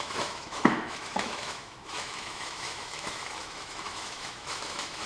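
Handling a small cardboard box and its contents: rustling, with a sharp knock about half a second in, a softer one half a second later and another near the end.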